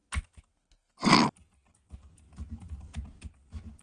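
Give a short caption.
Computer keyboard typing.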